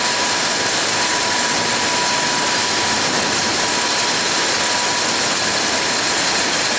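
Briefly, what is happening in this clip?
Steady machinery noise from a robotic palletizing cell and its pail conveyor, with a thin whine that comes and goes and a few soft knocks.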